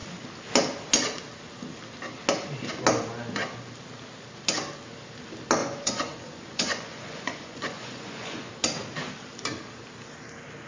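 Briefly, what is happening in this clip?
A spatula stirring and scraping in a frying pan while food sizzles in hot oil.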